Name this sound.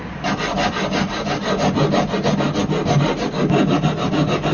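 hose work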